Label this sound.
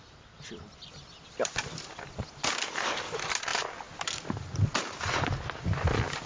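shotgun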